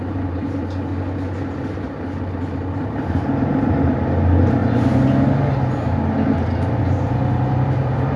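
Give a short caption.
Single-deck bus heard from a passenger seat in the saloon, its engine pulling through gear changes.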